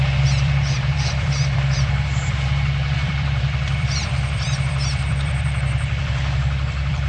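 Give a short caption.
Steady low engine hum running throughout.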